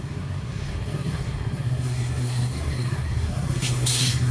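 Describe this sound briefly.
Amtrak Cascades Talgo trainset rolling past.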